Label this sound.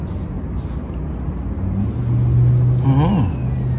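engine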